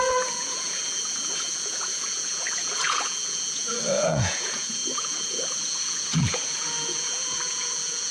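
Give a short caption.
Steady high chorus of forest insects, with brief water drips and splashes from a gill net being handled at the river.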